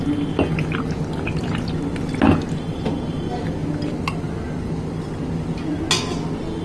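Thick spiced curd poured from a glass bowl over soaked urad dal vadas in a steel bowl, with a few light clinks and knocks of glass and spoon against the steel bowl. The loudest knock comes about two and a half seconds in.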